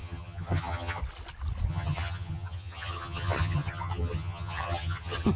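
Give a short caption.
Shallow river water splashing and sloshing around a person's feet as he wades in, with gusts of wind buffeting the microphone.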